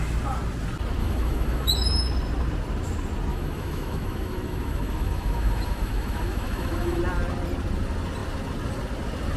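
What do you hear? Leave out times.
Street traffic: a steady rumble of passing vehicles.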